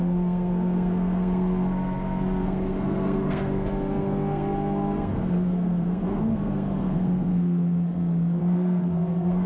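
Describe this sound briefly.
A Touring-class race car's engine running hard at high revs. Its note stays fairly level with small steps.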